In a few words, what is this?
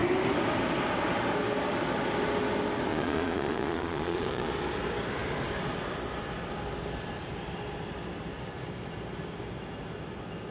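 train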